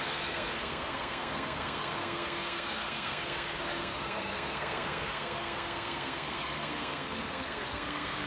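Handheld hair dryer blowing steadily during a round-brush blow-dry.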